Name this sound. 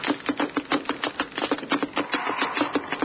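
clicking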